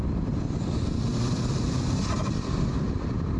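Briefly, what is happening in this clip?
Turbocharged 1994 Mazda Miata's 1.8 L four-cylinder engine, fitted with a Garrett GT2554R turbo, pulling hard and backing off several times, with turbo whistle and blow-off valve sounds as it comes off boost. Heavy wind and road noise on an outside, hood-mounted microphone runs under it.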